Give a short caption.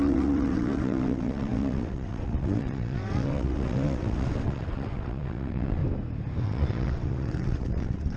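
Motocross dirt bike engine revving hard, its pitch rising and falling over and over as the rider works the throttle and gears, heard from the rider's own helmet.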